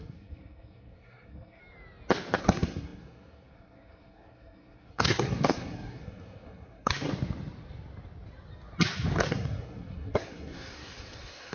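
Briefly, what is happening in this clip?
Aerial fireworks shells bursting overhead.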